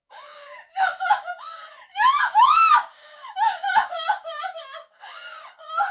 Sad Screams
Young lady heartbroken
crying, DM152, MUS152, sad, screaming